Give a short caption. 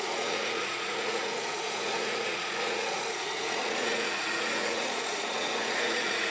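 South Bend drill press running with its quill lowered, making a loud, steady grinding noise with faint tones in it. This is the major noise that appeared right after its spindle and pulley bearings were replaced, and the owner does not know its cause.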